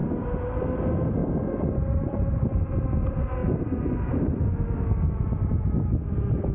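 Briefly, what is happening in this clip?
Electric scooter ridden at speed: the motor's steady whine, drifting slightly up and back down in pitch, over heavy wind buffeting and tyre rumble.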